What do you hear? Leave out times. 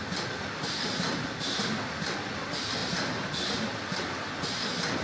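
Automatic woven sack fabric cutting machine running steadily, its feed and cutting mechanism working in a fast, even, repeating rhythm over a continuous mechanical hum.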